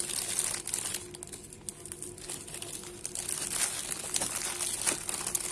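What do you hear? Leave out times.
Thin clear plastic bags crinkling and rustling as they are handled, with soymilk cartons and sandwiches being packed into them.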